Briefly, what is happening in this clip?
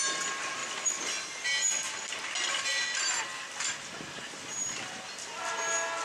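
Vintage trolley cars rolling past on rail, their wheels clicking and knocking over the track joints.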